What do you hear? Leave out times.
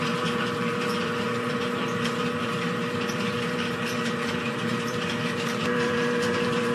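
Steady machine hum holding several fixed tones.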